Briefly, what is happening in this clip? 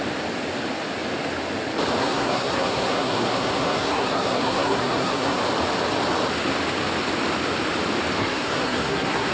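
Water pouring over a small man-made waterfall into a stream pool.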